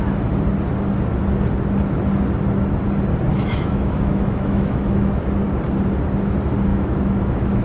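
A steady low engine drone over a dense rumbling background, with a brief high chirp about three seconds in.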